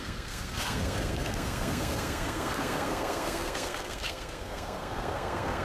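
Mediterranean waves breaking over boulders and washing up a pebble beach, a steady surging rush of surf and foam that swells as a wave breaks about a second in.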